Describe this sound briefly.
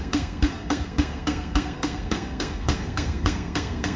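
Valve of a Yanmar diesel generator cylinder head being hand-lapped into its seat with medium lapping paste.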